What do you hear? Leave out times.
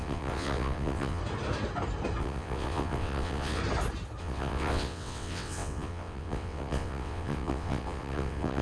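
Passenger train rolling along the track, heard from aboard a coach: a steady low rumble with frequent wheel clacks and knocks, and a few brief high-pitched wheel squeals.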